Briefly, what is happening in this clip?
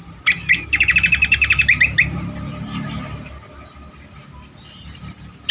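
Cingcoang babbler singing.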